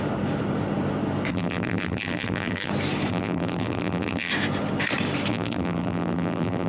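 Paper and card of an album's contents being handled: short rustles and scrapes, a few about one and a half to two and a half seconds in and the loudest two about four and a half seconds in, over a faint steady hum.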